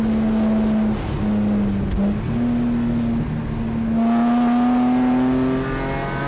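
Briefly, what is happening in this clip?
BMW E46 M3's 3.2-litre S54 inline-six at speed, heard from inside the cabin.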